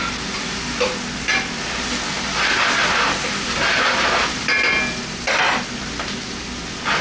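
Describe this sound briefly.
Sliced peppers and mushrooms sizzling in a frying pan while a utensil stirs and scrapes them.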